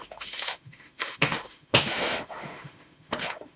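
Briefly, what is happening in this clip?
A box of Upper Deck SP Authentic hockey card packs being opened and its foil packs handled and torn open: irregular crinkling, rustling and crackling of wrappers and cardboard. It starts after a brief quiet moment and goes on busily.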